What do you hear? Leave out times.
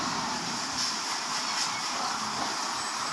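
Wheel loader's diesel engine working steadily as it loads iron sand into a long dump trailer.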